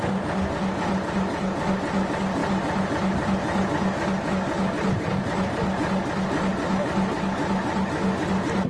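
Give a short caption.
A fishing boat's engine running steadily and loudly, with a fast, even throb.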